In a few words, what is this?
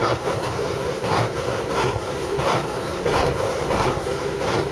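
scraping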